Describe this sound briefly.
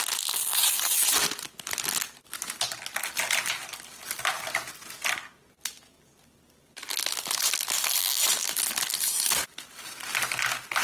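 Crinkly plastic chip bags rustling and crackling in repeated stretches as snacks are shaken out of them onto a plastic divided platter, with short silent gaps between. A single sharp knock opens it as the plastic platter is set down on the table.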